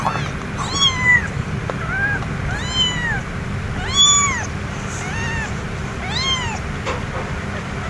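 Eight-day-old kittens mewing faintly: a string of about ten short, high-pitched mews, each rising and falling in pitch, roughly one a second, the loudest about four seconds in.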